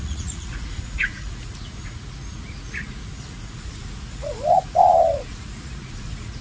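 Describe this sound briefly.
A dove cooing.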